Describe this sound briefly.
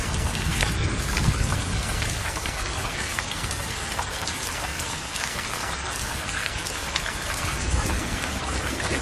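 Steady rain with many distinct drops striking a surface.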